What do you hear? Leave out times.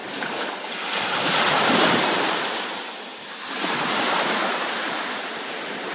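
Ocean surf.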